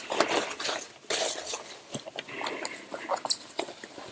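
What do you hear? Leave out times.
Rubber-coated hood and facepiece of an M17A2 gas mask rustling and crinkling as they are pulled over the head and adjusted at the neck, in irregular faint crackles and scrapes.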